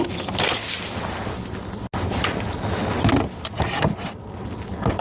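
Scattered knocks and clicks of handling: a 12-volt car plug pushed into a portable power station's socket, and a small portable rice cooker picked up and set down, with the two loudest knocks about three and a half and five seconds in.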